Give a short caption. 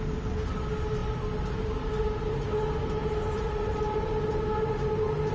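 Train running at a steady speed.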